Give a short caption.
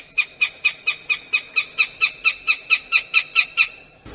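Calls of several birds of prey edited back to back.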